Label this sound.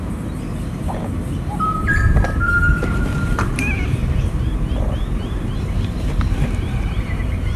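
bird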